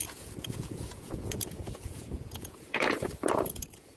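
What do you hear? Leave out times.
Handling noises as a fish is threaded onto a rope stringer among riprap rocks: scattered small clicks and rattles.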